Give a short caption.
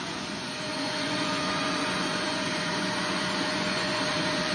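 A 5-gallon wet/dry shop vac running steadily, sucking up leftover carpet fibres and horse-hair padding from a bare wood subfloor through its hose wand and floor nozzle.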